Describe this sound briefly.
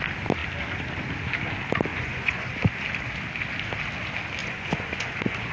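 Hailstorm: a steady hiss of hailstones pelting the ground, broken by many irregular sharp clicks of single stones striking hard surfaces.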